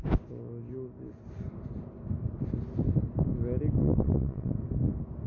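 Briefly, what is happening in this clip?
A steady mechanical hum made of several constant tones.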